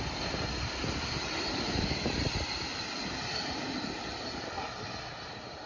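A vehicle engine running with a steady drone that eases off slightly near the end.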